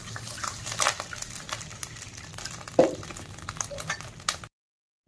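Hot oil tempering of mustard seeds and green chillies crackling and sizzling in a kadhai, with water just poured in; one louder knock comes about three seconds in. The sound cuts off abruptly near the end.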